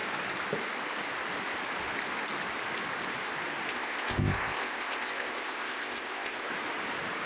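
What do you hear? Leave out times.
Steady rain falling on leaves and trees: an even hiss with scattered ticks of single drops.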